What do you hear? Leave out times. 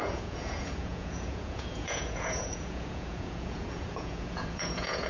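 Small metal lathe-spindle parts clinking and knocking together as they are handled and set down during disassembly, with several separate sharp clinks.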